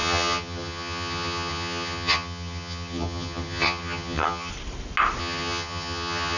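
A wooden spatula scraping grated mozzarella out of a small glass bowl into batter, with four sharp, briefly ringing taps of the spatula and glass against the bowls spread over a few seconds.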